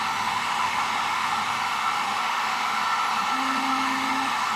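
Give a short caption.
Heat gun on its low setting blowing a steady rush of hot air over wet epoxy on a tumbler, warming the resin so it starts to run.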